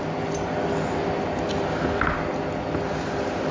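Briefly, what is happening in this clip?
Eating noodles: wooden chopsticks click and scrape against a ceramic bowl.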